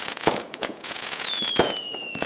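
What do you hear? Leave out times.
Fireworks going off in quick succession.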